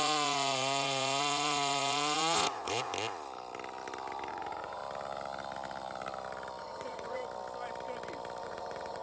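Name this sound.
chainsaw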